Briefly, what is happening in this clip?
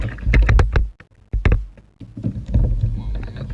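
Handling noise aboard a plastic kayak.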